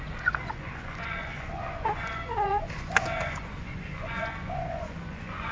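Poultry calling: short calls repeat about once a second, with a few higher chirps near the middle. A sharp click comes about three seconds in, over a steady low rumble.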